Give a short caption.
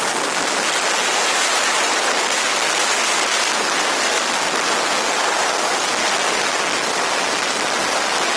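Wind noise from the airflow over a wingsuit pilot's body-mounted camera in full flight: a loud, steady, unbroken rush.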